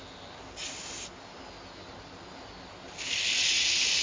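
Pressurized gas let out in two hissing bursts at the diesel locomotive's wheel gear: a short burst about a second in, then a longer, louder one near the end.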